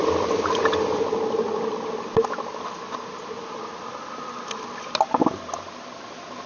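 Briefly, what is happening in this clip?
Water splashing, sloshing and gurgling right at a camera held at the surface.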